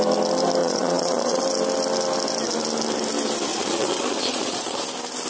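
Air compressor motor running with a steady hum, under the hiss of an INGCO air washing gun spraying a jet of water with compressed air.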